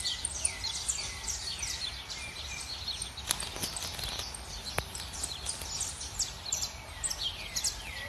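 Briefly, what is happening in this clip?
Chorus of several wild birds calling and singing, with many quick high notes sliding downward and, at times, runs of short lower notes. A steady low rumble lies underneath.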